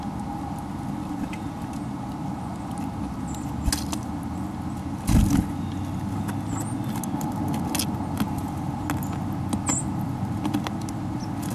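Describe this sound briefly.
Small birds pecking and scratching among seed and peanut shells close to the microphone: irregular sharp taps and knocks.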